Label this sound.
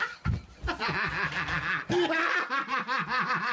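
laughter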